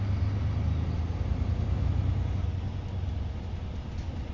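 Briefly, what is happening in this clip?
VDL Citea SLE-120 city bus's DAF PR183S diesel engine heard from inside the passenger cabin, running low and steady.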